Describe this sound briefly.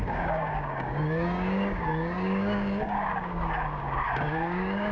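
Supercharged Mk1 Mazda MX-5's four-cylinder engine revving up and down over and over as the car drifts, repeatedly held at the top of its revs. Tyres squeal and skid underneath. Heard from inside the cabin.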